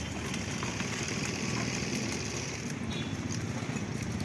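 A vehicle engine running steadily, with road noise, heard from on board the moving vehicle.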